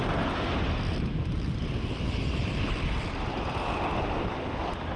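Wind buffeting the microphone with a steady low rumble, over small surf waves washing up the beach.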